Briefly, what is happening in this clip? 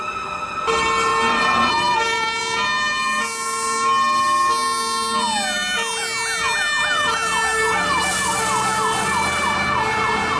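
Fire engine sirens from several responding trucks, one after another. A warbling siren falls steadily in pitch.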